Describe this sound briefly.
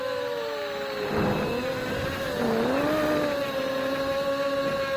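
Brushless motors and propellers of a carbon-fibre mini FPV multirotor in flight.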